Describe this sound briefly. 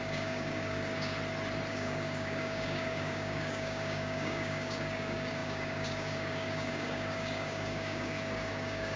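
Aquarium aeration running: the steady hum of an electric air pump with bubbling from an air stone and air-driven sponge filters.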